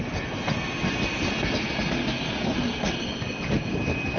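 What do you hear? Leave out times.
Passenger coaches of a departing express train rolling past, their wheels clicking over rail joints in a dense steady rhythm.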